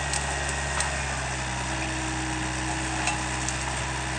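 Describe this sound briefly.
Skid steer engine running steadily under load while the machine works with a grapple root rake, with scattered sharp cracks and snaps of brush and branches being pushed and gripped.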